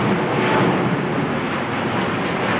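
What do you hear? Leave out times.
Jet airliner engines at takeoff thrust: a steady, loud rumble. It first comes from a Boeing 777 climbing out.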